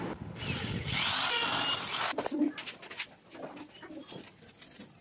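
A power tool runs for about two seconds, its pitch sliding, and cuts off abruptly. After that come soft scattered taps and clicks as a paintbrush is worked in a small tin of paint.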